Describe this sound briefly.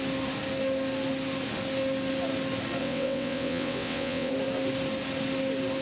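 C.R. Onsrud 96C18 CNC router's spindle running at a steady pitch while a small end mill cuts a solid-surface (Corian) ball, with a steady hiss from the cut.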